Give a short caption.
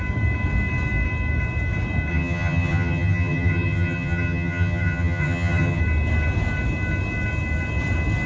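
Union Pacific autorack freight cars rolling slowly past a grade crossing, a steady low rumble. Above it rings the crossing's warning bell, a set of steady high tones.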